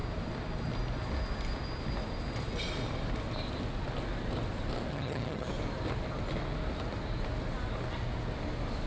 Zuoying, Kaohsiung - Station hall
Taiwan high-speed rail station hall, Broadcast messages, Sony PCM D50 + Soundman OKM II
左營區 (Zuoying), 高雄市 (Kaohsiung City), 中華民國, 21 May 2012